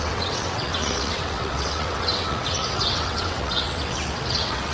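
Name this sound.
birds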